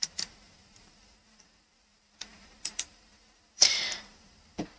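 A few faint, scattered clicks of a computer mouse being used, with a short breath-like hiss about four seconds in.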